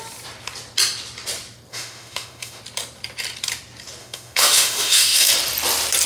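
Small hard clicks and clatter of plastic toy track and a die-cast Hot Wheels car being handled at the track's launcher: a sharp snap about half a second in, scattered light ticks, then a denser rattling clatter lasting a second or so about two-thirds of the way through.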